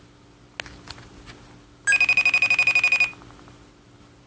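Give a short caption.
Outgoing phone call ringing on speakerphone.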